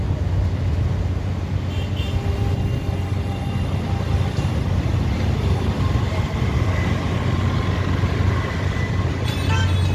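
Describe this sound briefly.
Steady road traffic of motorcycles and cars passing, with a constant low rumble. Vehicle horns toot several times.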